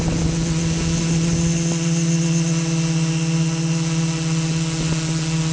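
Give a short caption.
A small camera drone's motors and propellers whine steadily, close to the onboard microphone.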